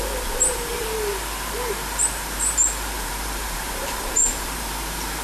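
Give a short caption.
A fledgling robin's thin, very high begging peeps, repeated in short clusters throughout.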